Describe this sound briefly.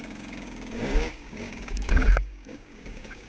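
Off-road dirt bike engine running and revving up and down while riding, broken by several sharp thumps.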